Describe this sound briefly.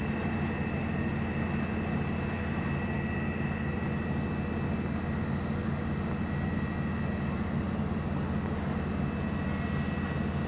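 Fire engine diesel engines running at steady high revs to drive the water pumps feeding the hoses and aerial ladder, a continuous low hum with a thin high whine over it.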